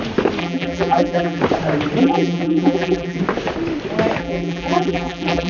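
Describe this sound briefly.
Indistinct voices of people talking, with footsteps and scuffs on stone paving.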